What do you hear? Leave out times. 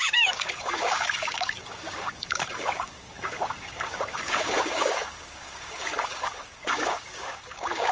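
Killer whale (orca) calls: squeaky, wavering whistles and squeals, with water splashing between them.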